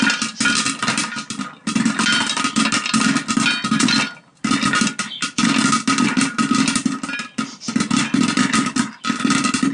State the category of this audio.
Soundscapes > Other